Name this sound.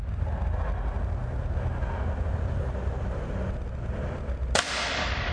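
air rifle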